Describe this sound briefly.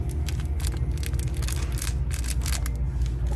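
Handling noise: a run of light clicks and rustles, with a small packaged toy being handled on a metal peg hook, over a steady low hum of store background.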